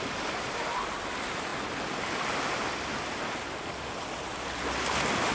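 Ocean waves washing in steadily with wind, one wave swelling louder about four and a half seconds in.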